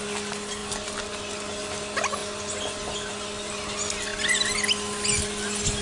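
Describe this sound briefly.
Black plastic borewell pipe being fed by hand down into the well casing, giving short squeaks and small clicks as it rubs.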